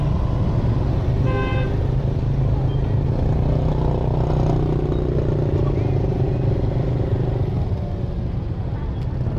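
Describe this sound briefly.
Motor scooter engine running steadily at low speed.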